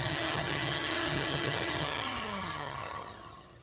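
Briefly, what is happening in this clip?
Electric hand mixer beating thick cream cheese in a stainless steel bowl, its motor running at a steady pitch.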